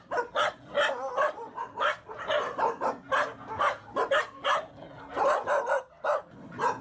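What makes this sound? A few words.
dog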